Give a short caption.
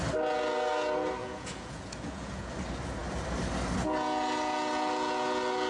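Union Pacific diesel freight locomotives passing close by. The multi-chime air horn sounds a series of short and long blasts over the steady rumble of the engines and wheels on the rails.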